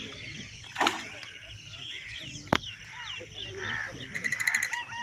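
Birds chirping, with a rooster crowing near the end. Two sharp clicks about a second and a half and about two and a half seconds in.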